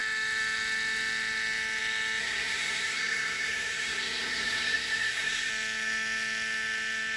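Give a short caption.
Webra 50 two-stroke glow engine and coaxial rotors of a homemade radio-controlled model helicopter in flight, running with a steady, high-pitched engine note.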